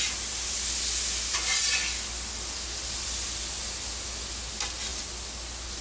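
Chicken, zucchini and steak sizzling on a Blackstone flat-top griddle, with a metal spatula scraping across the steel and clicking against it a few times, the loudest click near the end.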